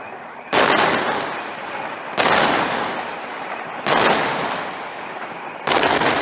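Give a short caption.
Aerial firework shells bursting overhead.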